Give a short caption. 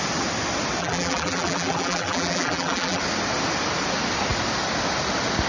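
Mountain river rushing over rocks in a steady roar of white water.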